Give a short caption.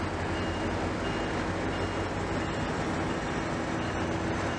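MARC diesel locomotive standing and idling close by: a steady, loud engine rumble with a held hum.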